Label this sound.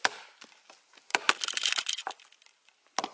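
hatchet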